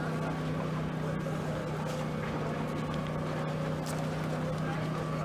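A steady low motor hum with a few overtones, over a faint even background noise.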